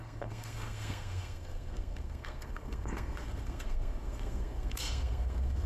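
Hands handling the open laptop's internals on a work mat: scattered faint clicks and taps over a low handling rumble, with one sharper click about five seconds in.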